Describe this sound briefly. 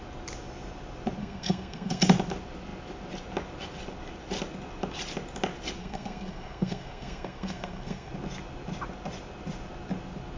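Scattered light clicks, taps and scrapes of small plastic and metal parts being handled and fitted together by hand, with a few sharper knocks among them.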